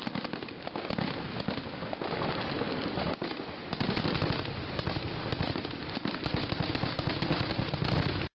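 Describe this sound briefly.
Fireworks display.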